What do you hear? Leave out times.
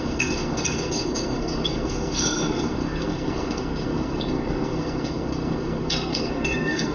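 Forks clinking and scraping on plates while eating, in scattered sharp clicks.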